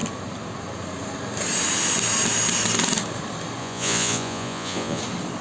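A handheld power tool runs in two short bursts: one of about a second and a half, then a brief one of about half a second, with small handling knocks around them.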